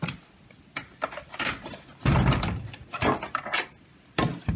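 A few scattered knocks and thumps of things being handled and set down on a craft table, the loudest a little after two seconds in.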